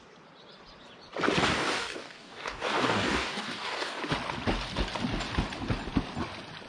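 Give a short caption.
Steady outdoor river background with faint bird chirps.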